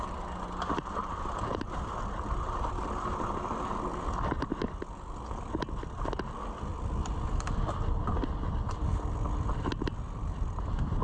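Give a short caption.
Mountain bike ridden along a dirt trail: steady rushing wind and tyre noise, broken by frequent short clicks, knocks and rattles from the bike over bumps.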